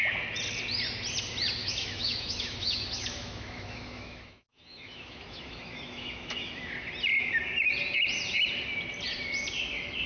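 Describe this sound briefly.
Small birds chirping, many short quick notes coming in busy bursts.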